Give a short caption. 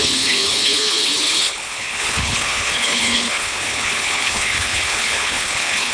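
Sandpaper rubbed by hand over a wood-sealed teak-veneer cupboard door, in steady scrubbing strokes with a few sharp knocks, the sanding done before polish.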